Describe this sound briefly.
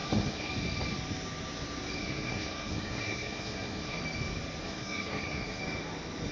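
Paris Métro line 4 MP89CC rubber-tyred train pulling away from the platform into the tunnel.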